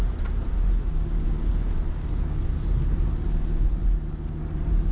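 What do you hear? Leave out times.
Steady low rumble of a car driving on a wet road, heard from inside the cabin.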